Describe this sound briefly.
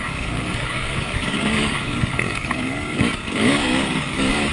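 Two-stroke engine of a KTM 300 dirt bike being ridden along a trail, revving up and down constantly as the throttle is worked, under a layer of rushing wind noise.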